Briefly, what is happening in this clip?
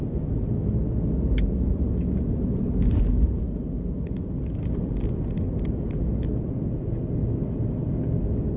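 Mitsubishi Pajero driving, a steady low rumble of engine and road noise.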